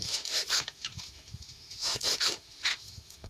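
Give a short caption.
Raw pork being sliced against a curved blade: a handful of brief, irregular cutting and tearing sounds, faint.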